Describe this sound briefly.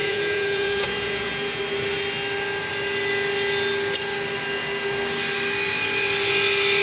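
CNC router spindle whining at a steady pitch as it drills rows of small holes in acrylic sheet, with a cutting hiss that swells and fades over it.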